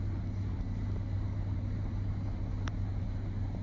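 Motorboat engine running steadily, a constant low drone with no change in pitch, and a single brief click about three seconds in.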